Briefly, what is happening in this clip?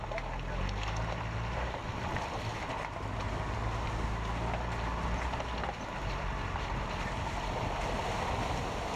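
Land Rover ambulance's diesel engine pulling over rough ground, heard from inside the cab, its revs rising and falling again and again.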